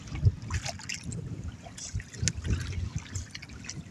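Choppy sea water lapping and sloshing against a small outrigger boat's hull, in irregular soft splashes.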